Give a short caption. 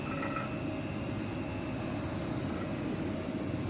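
Dynapac SD2500WS asphalt paver running steadily while laying asphalt, its diesel engine a constant loud drone with a steady high-pitched whine over it.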